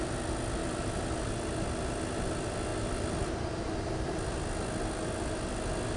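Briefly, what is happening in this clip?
Twin-turbo V6 of a 2022 Toyota Tundra TRD Pro with TRD air filters, picked up by a microphone under the hood while driving in sport mode.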